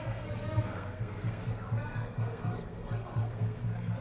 Yanping S. Rd., Taipei City - Traditional Festivals
Traditional Festivals, Mazu (goddess), Binaural recordings, Zoom H6+ Soundman OKM II